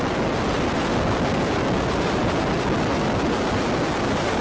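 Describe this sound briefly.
Rush of freefall wind over the camera's microphone during a skydive: a steady, even noise with no breaks.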